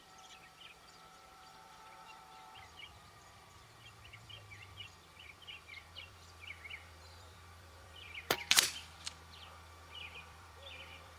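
A single shot from a .22 Air Venturi Avenger PCP air rifle, a sharp crack about two-thirds of the way through. Small birds chirp in the background.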